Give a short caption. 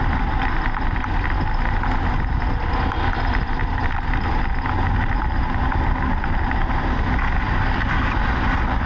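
Steady road noise of riding a bicycle along a snow-covered bike lane beside slow car traffic: a low rumble of wind on the microphone under the hiss of tyres and traffic, with a few sharp clicks.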